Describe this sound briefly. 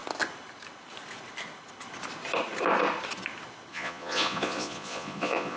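Painted wooden nesting-doll pieces being handled: scattered light wooden clicks and knocks as the halves are pulled apart and set down.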